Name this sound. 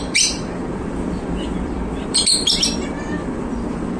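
lovebird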